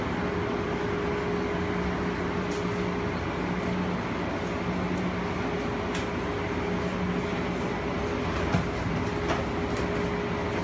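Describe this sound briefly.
Steady running hum and rumble inside a car of the BART Oakland Airport Connector, a cable-hauled automated people mover, as it comes into the airport station.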